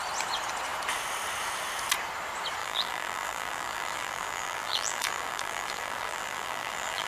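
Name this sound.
ambience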